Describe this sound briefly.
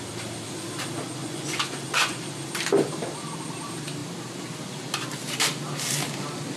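Street-food stall background din, steady and low, broken by a handful of sharp knocks and clicks.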